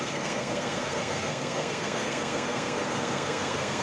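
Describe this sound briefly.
Tesla electric drive motor running under a Turbo Electric controller's low-frequency VFD drive, a loud, steady drone.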